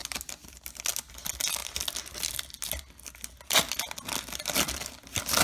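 Foil trading-card pack wrapper crinkling and being torn open by hand, with sharp crackles throughout. The loudest tearing bursts come about three and a half seconds in and near the end.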